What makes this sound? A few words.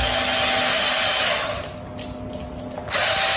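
cordless drill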